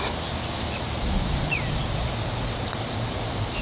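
A low, steady outdoor rumble, with a short chirp about one and a half seconds in. About three seconds in comes a single light click: a putter striking a golf ball on a short putt.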